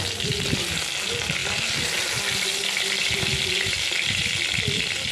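Hot oil sizzling steadily in an iron kadai around pieces of fried parshe fish, with a scatter of small crackles and spits.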